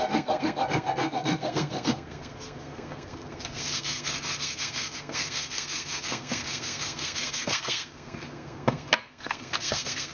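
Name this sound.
file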